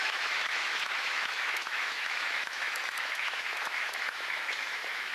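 Crowd applauding, starting suddenly and dying away near the end.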